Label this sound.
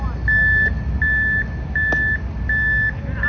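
backup alarm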